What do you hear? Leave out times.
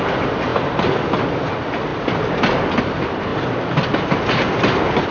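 Freight train of autorack cars rolling past: a steady rumble of steel wheels on rail, with frequent irregular clicks and clacks as the wheels cross rail joints.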